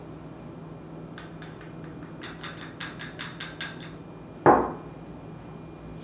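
A small glass bowl tapped against the rim of a small metal mesh strainer: a quick run of light clicks, about six a second, knocking Oreo cookie crumbs into it. Then one loud knock as the glass bowl is set down on the table.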